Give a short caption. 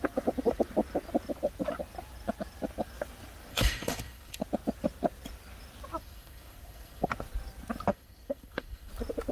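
An axe splitting firewood on a wooden chopping block.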